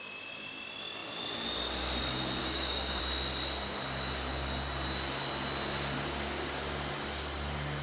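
Airliner's turbine engines running, a high whine that rises slowly in pitch over a dense rush and a low drone. It fades in at the start and fades out near the end.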